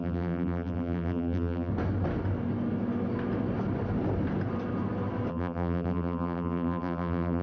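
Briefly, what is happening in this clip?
Train running, heard from inside the driver's cab.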